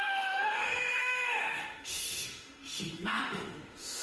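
A long wolf howl from the Wolfman character: it climbs in pitch, holds high, and falls away after about a second and a half. Shorter, noisier sounds follow in the second half.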